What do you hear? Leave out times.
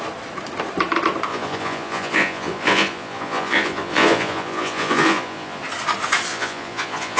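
Hands working on a stripped-down laptop's plastic and metal chassis: scattered clicks and taps as the optical drive is pulled from its bay and parts are handled.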